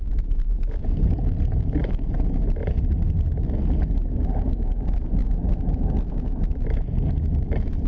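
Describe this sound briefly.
Steady low rumble of wind buffeting and movement noise on an action camera's microphone as it travels quickly along a gravel towpath.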